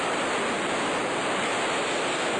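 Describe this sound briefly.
Loud, steady rush of water churning and frothing as a large pump's discharge pours into its outlet basin.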